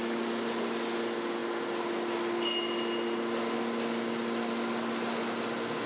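Hydraulic power unit of a Y81-3150 scrap metal baler running steadily under load, a loud even hum as the lid cylinder swings the baler's cover shut. A brief high squeal about two and a half seconds in.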